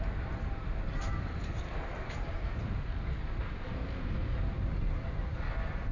Yangpu District, Shanghai - in the road
walking in the Street, Suburbs, Traffic Sound, Beat sound construction site, Binaural recording, Zoom H6+ Soundman OKM II
25 November 2013, 10:23